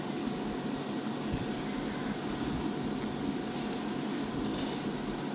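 Steady low hiss of room noise with a faint, even hum running through it.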